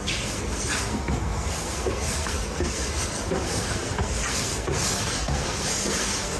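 Footsteps climbing concrete stairs, a sharp tap about every two-thirds of a second starting about a third of the way in. A faint steady hum sits underneath.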